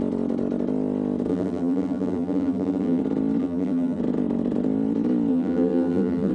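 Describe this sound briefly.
Enduro motorcycle engine running while being ridden, holding a fairly steady engine speed with slight rises and falls in pitch.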